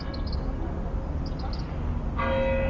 Carrer Major, Altea, Spain - (33) Multiple bells
Binaural recording of multiple bells.
recorded with Soundman OKM + ZoomH2n
sound posted by Katarzyna Trzeciak